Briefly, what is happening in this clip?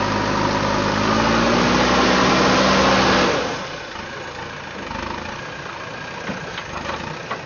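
JCB 3DX backhoe loader's diesel engine working as the machine drives up a heap of loose soil.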